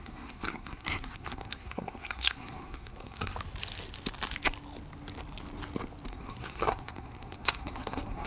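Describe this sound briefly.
Crunchy bites and chewing of a breaded fried chicken schnitzel eaten with pizza, close to the microphone: many sharp, irregular crunches.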